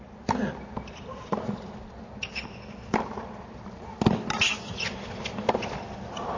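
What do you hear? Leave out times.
Tennis ball struck by rackets and bouncing on a hard court in rallies, a run of sharp separate pops.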